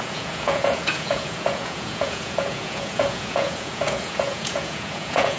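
Curd (yogurt) gravy of a fish curry bubbling and sizzling in a frying pan, with small pops two or three times a second and a sharper pop about five seconds in.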